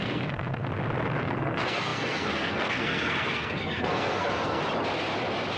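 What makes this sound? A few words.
tornado wind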